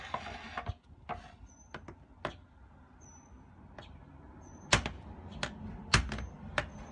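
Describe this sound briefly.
Metal meat-tenderizer mallet knocking on a cooked lobster claw to crack the shell.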